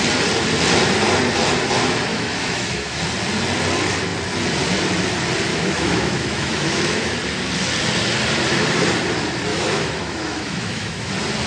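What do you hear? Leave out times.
Several demolition derby cars' engines revving together, their pitches rising and falling over one another, with a few bangs as the cars ram each other.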